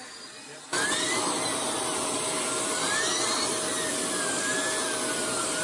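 Shark Navigator Professional Lift-Away upright vacuum switched on about a second in, then running steadily with a constant whine, its pet brush tool working over a carpeted stair.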